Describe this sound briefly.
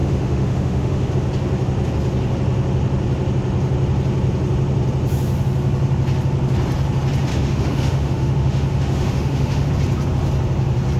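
Interior of a moving city route bus: steady engine drone and road noise heard from inside the passenger cabin.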